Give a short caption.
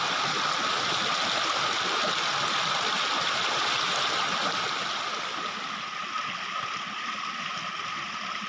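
Small stream rushing and splashing over rocks, a steady wash of water.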